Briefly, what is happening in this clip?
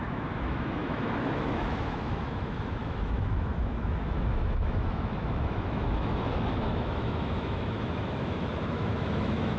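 Road traffic at a roundabout, with a MAN heavy-haulage tractor unit's diesel engine pulling a long low-loader trailer past.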